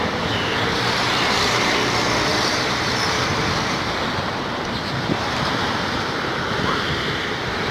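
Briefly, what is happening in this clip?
Steady road-traffic noise, swelling and fading as vehicles pass.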